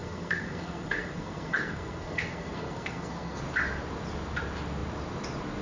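A faint series of short, light ticks, about one every two-thirds of a second and spacing out toward the end, over a low steady room hum.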